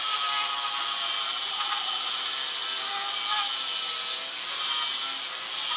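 Angle grinder running at speed with a thick 3D-printed PLA cutoff disc pressed into a PLA plastic workpiece, a steady grinding whir. The plastic disc is rubbing and melting against the plastic rather than cutting cleanly.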